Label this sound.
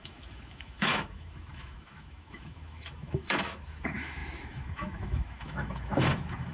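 washing machine parts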